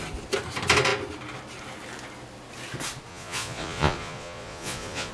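Metal baking pan scraping and clanking as it is slid off a wire oven rack, followed by a few scattered sharp knocks as it is handled and carried.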